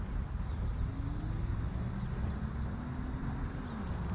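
Wind rumbling on the microphone, with a faint motor hum that rises in pitch about a second in, holds, and drops a little near the end. Faint bird chirps come through above it.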